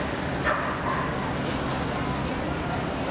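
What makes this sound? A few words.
dog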